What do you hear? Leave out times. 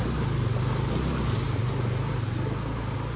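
Motorcycle engine running steadily under load while the bike rides through a stream crossing, with a steady rush of water and noise over it.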